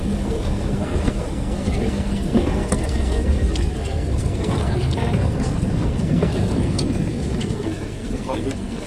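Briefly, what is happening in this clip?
Low rumbling background noise with indistinct voices, while the phone's microphone rubs against clothing.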